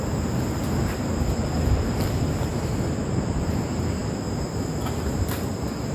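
Crickets trilling steadily in a high-pitched drone, over a low rumble, with a couple of faint clicks in the second half.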